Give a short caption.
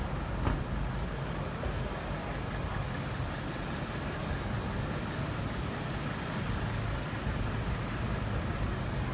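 Steady low rumble of vehicle engines running close by on a city street.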